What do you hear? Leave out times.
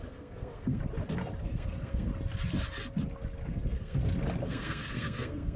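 Wind and water noise aboard a small offshore fishing boat over a steady low hum, with three gusts of hiss.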